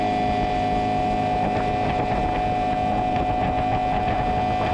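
Outboard motor running at a steady speed with the boat underway, holding one even pitch throughout, with wind buffeting the microphone.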